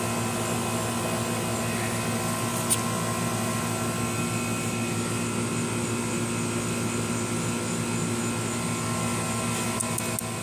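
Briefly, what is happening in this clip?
Steady machine hum made of several level tones.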